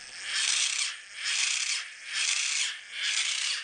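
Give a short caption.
Small electric motor on a homemade mace, driving its flanged, spiked ball head.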